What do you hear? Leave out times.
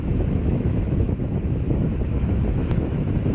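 Blue Star air cooler's fan running, its airflow blowing straight onto the microphone: a steady, loud rush of wind noise.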